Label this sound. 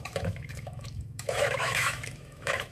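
mixing meat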